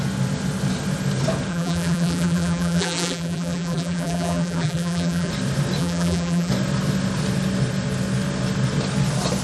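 Steel ladle stirring and scraping chopped onions around a metal kadai, with scattered clicks and one louder scrape about two and a half seconds in, over a steady low mechanical hum.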